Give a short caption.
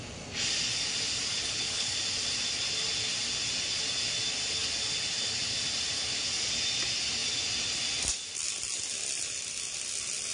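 Short-circuit MIG welding arc using Miller's RMD (Regulated Metal Deposition) process on a 316L stainless steel pipe, running steadily.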